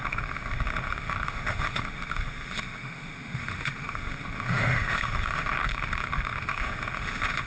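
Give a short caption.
Car driving over snow-packed road.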